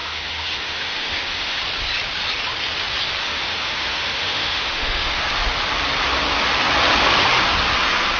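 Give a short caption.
Road traffic going by.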